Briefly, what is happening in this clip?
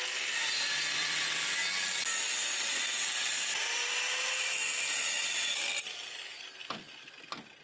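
Angle grinder cutting through a steel square tube.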